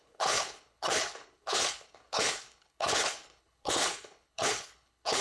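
G&G GR14 electric airsoft rifle firing 0.2 g BBs in semi-auto, one shot at a time. About ten sharp, evenly spaced shots come roughly one and a half a second.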